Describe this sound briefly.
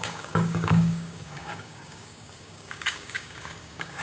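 Small clicks and handling knocks of USB cable plugs being pushed into a phone's charging port and into a USB power meter.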